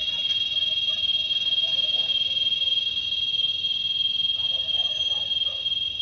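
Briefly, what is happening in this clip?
A calling insect, most like a cicada, giving a loud, steady, high-pitched buzz that holds one pitch without a break.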